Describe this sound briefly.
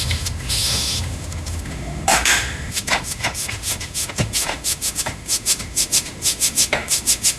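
Aerosol spray paint hissing in a few short bursts.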